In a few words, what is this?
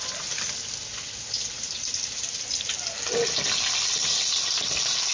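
frying fish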